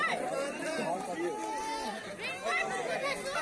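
Many overlapping voices of a crowd of spectators and players talking and calling out, with no single speaker clear.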